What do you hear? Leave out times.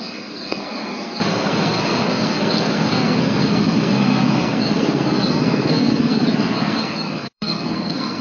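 Outdoor ambience: a steady low rumble, like distant traffic, under faint high chirps and a thin steady high buzz.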